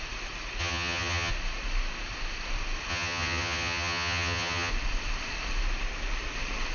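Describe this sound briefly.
Underground cave river rushing over rocks.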